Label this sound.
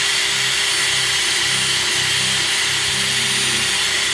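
wire brush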